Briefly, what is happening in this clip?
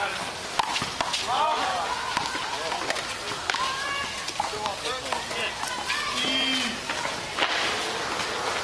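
One-wall handball rally: irregular sharp smacks of the small rubber ball struck by gloved hands and hitting the concrete wall, with players' voices calling out.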